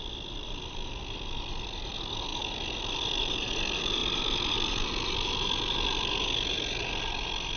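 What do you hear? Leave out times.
Regner Vincent and Lumberjack live steam garden-railway locomotives running double-headed, with a steady hiss and the rolling noise of the train on the track.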